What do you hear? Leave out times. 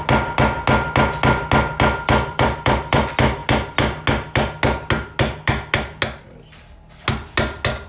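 Hammer tapping a nail held as a punch against a notch of a seized three-speed bicycle freewheel, metal on metal with a light ring, to drive it counterclockwise off the hub.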